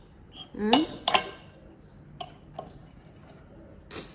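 Cutlery clinking against eating bowls: two sharp, ringing clinks about a second in, then a few fainter taps. A short rising voice sound comes just before the clinks.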